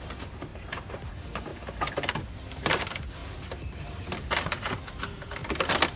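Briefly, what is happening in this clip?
Irregular light clicks and rustles of a power cable being fed by hand through plastic dashboard trim.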